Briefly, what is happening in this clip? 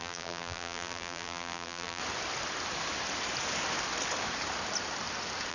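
Calm sea washing against shoreline rocks: a steady hiss of water with scattered small ticks and splashes.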